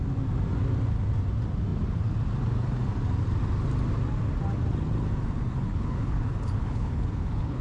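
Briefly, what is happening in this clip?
A motorcycle's engine runs steadily with road noise while riding slowly in dense scooter and car traffic.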